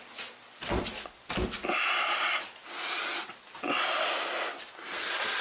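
Porcelain tile being set into thinset on a wall by hand: two sharp knocks a little after half a second in, then several stretches of rubbing and scraping as the tile is pressed and slid into place.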